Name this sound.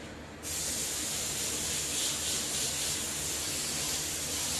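spray gun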